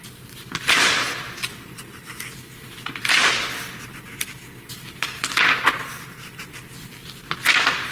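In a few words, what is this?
page turning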